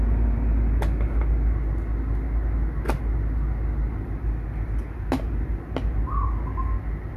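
A small DC computer cooling fan hums faintly on USB power, then stops about half a second in with a click as the USB plug is pulled. Sharp plastic clicks and taps of USB plugs and testers being handled follow, the loudest about two-thirds of the way through.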